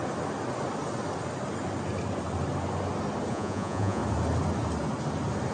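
Steady low rumble and noise of vehicles running, swelling for a second or two about three and a half seconds in.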